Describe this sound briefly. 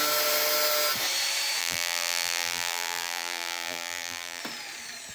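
Electric angle grinder running with an abrasive disc, grinding the edge of a small printed circuit board: a steady whine over grinding noise.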